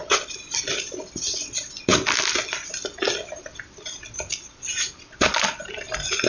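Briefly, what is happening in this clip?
Dry cement powder and crumbly cement balls being squeezed, crumbled and sifted through the fingers: irregular soft, dusty crunches and the hiss of falling powder.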